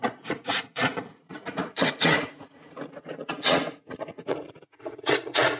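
Irregular scraping and rubbing, a string of short rasps, from the plastic wheel-arch fender liner and a cordless drill's bit working at its 8 mm fasteners.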